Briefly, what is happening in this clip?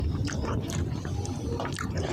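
Close-up eating sounds: a person chewing mouthfuls of rice and egg curry eaten by hand, with many irregular wet mouth clicks and smacks, and fingers mashing rice on a steel plate. A low steady hum runs underneath.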